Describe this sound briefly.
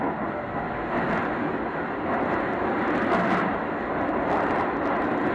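Keio Line electric train running, heard from just behind the driver's cab: steady rumble with sharp clicks from the wheels over rail joints.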